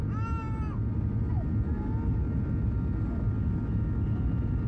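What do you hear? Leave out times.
Boeing 737-800's CFM56-7B jet engines heard from inside the cabin.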